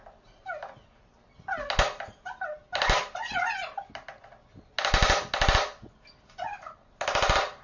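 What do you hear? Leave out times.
Hammer striking a wood chisel to cut a lock mortise into the edge of a wooden door.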